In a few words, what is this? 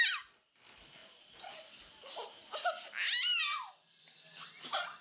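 child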